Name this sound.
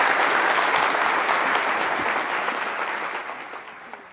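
applause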